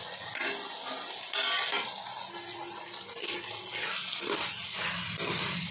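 Steel ladle stirring fried chicken pieces into a thick onion-tomato masala in a stainless steel pot, with several sharp clinks of metal against the pot over a low sizzle.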